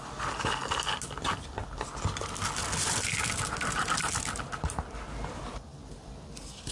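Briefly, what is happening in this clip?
Hands handling small plastic makeup cases and tubes: irregular crinkling, tearing and clicking of plastic as they are opened.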